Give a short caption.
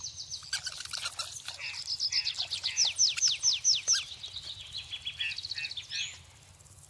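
Birds calling.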